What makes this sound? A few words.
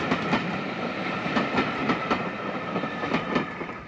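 steam train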